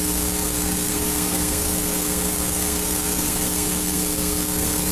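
Steady electrical mains hum, several tones stacked, over a constant hiss, from a blank stretch of videotape playing back.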